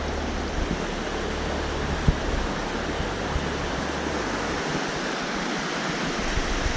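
Fast, silty glacial river (the Arve) rushing over rapids in a steady, even roar of white water.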